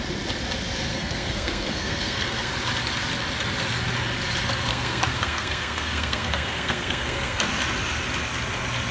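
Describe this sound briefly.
HO-scale model train running on track, faint.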